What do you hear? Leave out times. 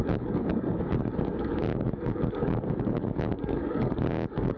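Wind rushing over a bike-mounted camera's microphone.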